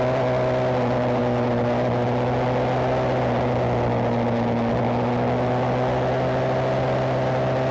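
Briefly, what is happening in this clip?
Benelli TNT 125's single-cylinder four-stroke engine heard on board while riding, holding a steady note at cruising speed.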